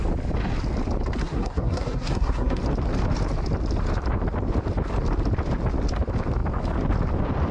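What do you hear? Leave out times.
Mountain bike descending a rough dirt downhill trail, with steady loud wind buffeting the camera's microphone over continuous tyre noise. Frequent short knocks and clatter come from the bike over rough ground.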